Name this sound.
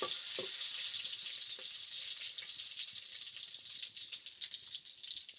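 frying oil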